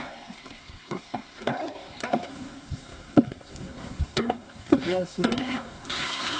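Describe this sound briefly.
Metal ladle stirring, scraping and knocking against a large aluminium pot in which sliced onions fry in oil, with short clanks at irregular intervals.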